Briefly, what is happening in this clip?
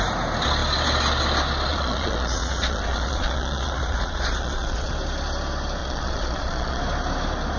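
A vehicle's engine idling with a steady low hum.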